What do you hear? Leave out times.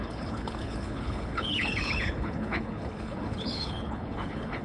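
Ducks quacking in short bouts, half a dozen times, over a steady low background noise.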